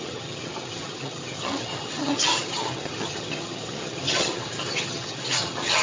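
Dishes being washed by hand at a kitchen sink: water splashing and running in several short bursts, with a few sharp clicks, over a low steady hum.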